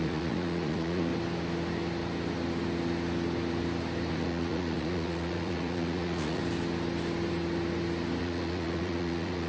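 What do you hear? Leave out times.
Wall-mounted exhaust fan running with a steady, even hum made of a few constant low tones, with a few faint crinkles of a plastic bag.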